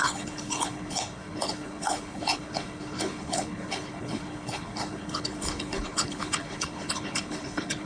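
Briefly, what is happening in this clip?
Close-up crunchy chewing of whole peeled garlic cloves, a run of short crisp crunches and wet mouth sounds.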